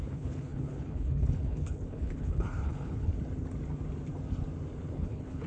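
Wind rumbling on the microphone, with a steady low hum underneath.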